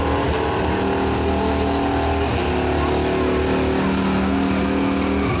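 Pickup truck's gas engine running hard under load as it drags a weight-transfer pulling sled, a loud, steady rumble that holds its pitch with small steps.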